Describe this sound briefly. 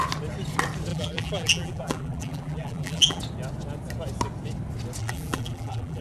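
Pickleball paddles hitting a plastic pickleball during a doubles rally.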